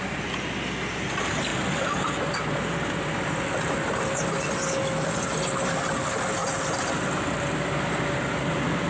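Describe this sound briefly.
Kobelco SK200 excavator's diesel engine idling with a rapid, even clatter and a steady whine.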